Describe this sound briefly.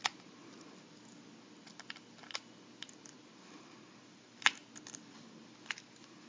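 Irregular small, sharp metallic clicks of a precision screwdriver and pliers working the tiny screws that hold a Flip Mino HD camera's circuit board, over a faint steady low hum.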